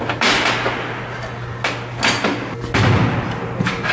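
Metal rocker-arm parts handled on a steel workbench: a few sharp metallic knocks and clanks. The loudest is a heavy clank with a low thud about three seconds in. A steady low hum runs underneath.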